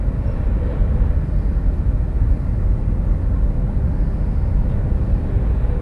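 Steady low rumbling outdoor background noise with no distinct event.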